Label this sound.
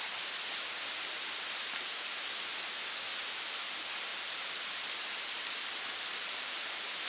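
stream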